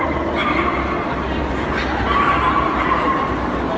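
A dog giving drawn-out whining or howling calls over the murmur of a crowded exhibition hall, one short call near the start and a longer, steadier one through the middle.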